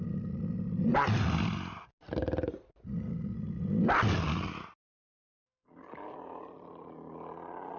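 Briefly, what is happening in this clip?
Cougar vocalizations.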